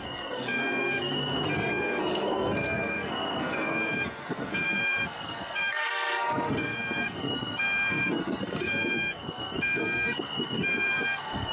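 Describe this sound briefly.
Level crossing warning bells ringing in a steady alternating two-note pattern as a diesel-hauled freight train approaches.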